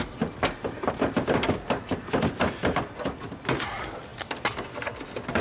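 Plastic Ford Flex headlight assembly being wiggled and pulled free of its mount, giving a run of irregular clicks and knocks.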